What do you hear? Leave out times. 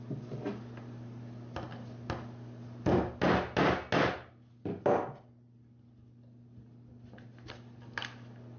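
Hammer striking a suspender bachelor button's tack: a few light taps.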